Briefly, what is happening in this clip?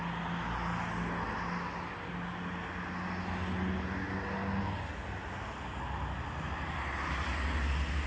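Road traffic on a city boulevard: cars passing with tyre and engine noise swelling as each goes by, over a steady low engine hum.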